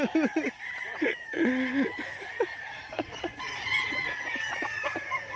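Gamecocks crowing and clucking: a burst of quick clucks at the start, scattered calls, and a long crow about three and a half seconds in.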